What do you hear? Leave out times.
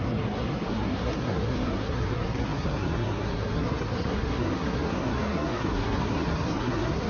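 River water rushing past in a fast current, a steady unbroken noise.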